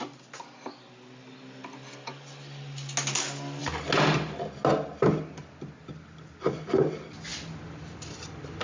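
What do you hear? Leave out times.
Workbench handling noises: scattered knocks, clicks and rubbing as a wooden bar, a steel tape measure and a marker are handled and set down.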